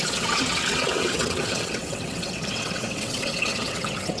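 Water pouring from a stainless steel pot through a fine-mesh strainer into a sink, splashing steadily as cooked glass noodles are drained.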